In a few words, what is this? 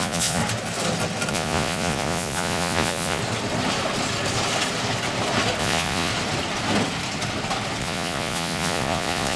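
locomotive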